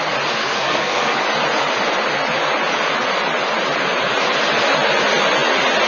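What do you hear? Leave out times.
Steady rushing of ocean surf, swelling slightly now and then.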